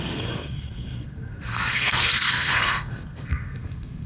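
Pen drawing a line across paper along a ruler, a faint scratching, then a louder rubbing as the paper and ruler are shifted on the desk, with a single click about two seconds in.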